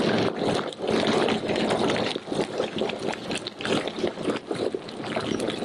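Water at a rolling boil in a large stainless steel stockpot, bubbling and churning unevenly, with a lobster blanching in it.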